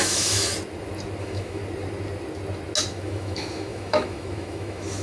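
Cooked basmati rice being spread in a pot with a wooden spoon for the top biryani layer: a brief soft rush of rice at the start, then two light knocks of the spoon against the pot, over a steady low hum.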